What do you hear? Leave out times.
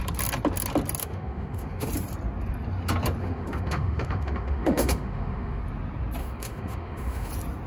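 Socket ratchet clicking in quick, even runs as it loosens a condenser fan motor mounting bolt.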